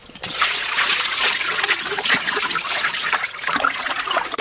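Water poured from a plastic bowl over whole fish in a metal basin, splashing and trickling as hands rinse and rub the fish; it starts about half a second in.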